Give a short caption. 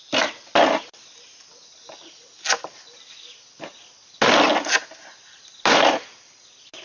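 Knife and cleaver chopping on wooden cutting boards, through lemongrass stalks and beef ribs.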